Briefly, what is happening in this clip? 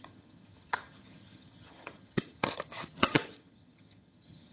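Handling noise: scattered clicks and knocks.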